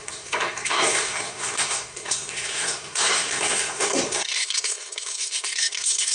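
Rustling and crinkling of packaging and small parts being handled as accessories are pulled out of a foam box, with irregular light clatters and a louder crinkle about two and a half seconds in.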